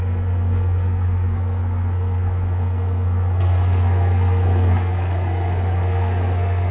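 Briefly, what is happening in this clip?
VIA Rail passenger train with an EMD F40PH-2 diesel locomotive rolling slowly into the station and stopping. The locomotive's diesel engine gives a steady deep rumble.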